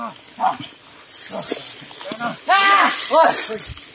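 A voice giving several drawn-out calls that each rise and fall in pitch. The loudest and longest call comes about three seconds in, with a shorter one just after.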